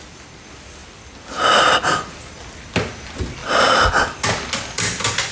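A person breathing out hard or gasping, twice, followed near the end by a quick run of sharp clicks.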